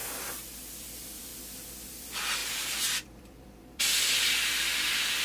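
Airbrush hissing as it sprays paint onto a soft-plastic swimbait: a faint spray, a short burst just before halfway, then a steady louder hiss from about two-thirds of the way through.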